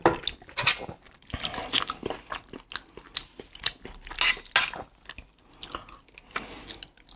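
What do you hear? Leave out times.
A person eating jajangmyeon, thick noodles in black bean sauce: wet chewing and smacking throughout.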